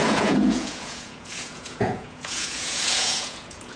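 Handling and rustling in the first second, a sharp knock about halfway, then pon, a gritty granular mineral potting mix, hissing and rattling as it is poured from a plastic cup into a pot to backfill around the roots.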